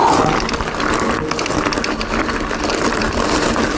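Mountain bike tyres rolling over a loose gravel road, with a steady crunch and many small crackles and clicks of gravel and bike rattle, and a brief louder rush at the start.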